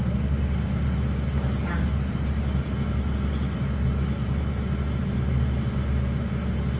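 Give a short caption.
Steady low machine hum.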